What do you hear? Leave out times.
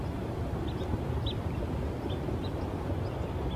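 Steady low outdoor rumble, with a scattering of faint, short, high chirps from small birds.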